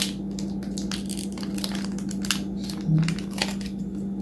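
Packaging of a new laptop wireless card crinkling and rustling as it is unwrapped by hand, a run of short, irregular crackles over a steady low hum.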